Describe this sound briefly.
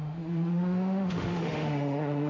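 Ford Focus RS WRC rally car's turbocharged four-cylinder engine running at high, steady revs as the car drives past at speed.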